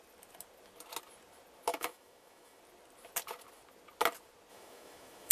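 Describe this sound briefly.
Light clicks and taps of small plywood wheels and wooden dowel parts being handled and fitted together, about half a dozen scattered through an otherwise near-silent room.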